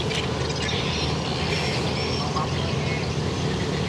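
Outdoor ambience: birds calling in short faint bursts over a steady low rumble.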